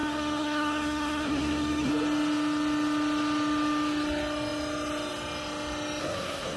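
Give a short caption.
Vertical hydraulic used-clothes baler's electric motor and hydraulic pump running with a steady hum.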